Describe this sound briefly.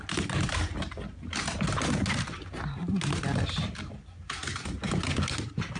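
Dog claws clicking and scrabbling on a hardwood floor as two dogs wrestle in play, in quick irregular bursts.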